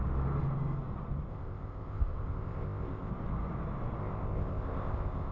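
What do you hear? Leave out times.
Articulated truck's engine and road noise heard inside the cab: a steady low rumble that swells slightly now and then as it drives on.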